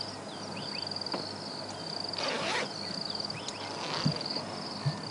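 An insect trilling in repeated bursts of about a second each, with faint short bird chirps and a brief hiss of noise about two and a half seconds in.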